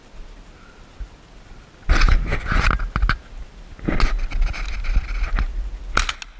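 Two sharp shotgun shots about a second and a half apart near the end. Before them come stretches of scuffling, rustling noise.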